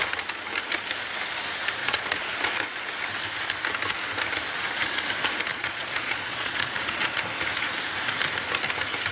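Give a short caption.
HO-scale model freight cars rolling past on the track: a steady rushing rattle of the wheels on the rails.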